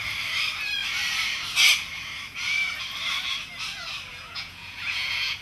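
Wild birds calling and chirping, many short overlapping calls, with one sharp click about one and a half seconds in.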